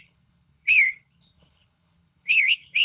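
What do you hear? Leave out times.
Asian pied starling (jalak suren) calling.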